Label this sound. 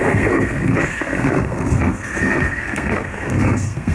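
footsteps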